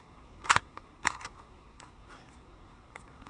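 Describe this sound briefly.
A Ghost Cube, a shape-mod 3x3 plastic twisty puzzle, being turned by hand: irregular plastic clicks and clacks as its layers turn, coming in quick clusters with short pauses between.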